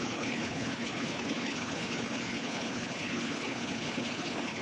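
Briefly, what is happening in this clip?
Double-deck automatic serviette folding machine running at production speed: a steady, loud mechanical clatter and whir from its rollers and folding units, with a steady hum underneath.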